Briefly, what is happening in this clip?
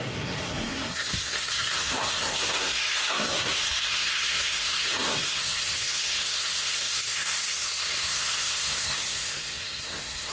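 Shrimp and garlic frying in hot oil in a steel skillet over a gas burner.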